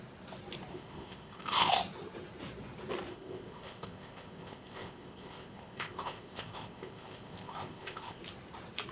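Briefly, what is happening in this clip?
Close-miked eating of pani puri: crisp puri shells filled with spiced water being bitten, crunched and chewed, with many small crackles.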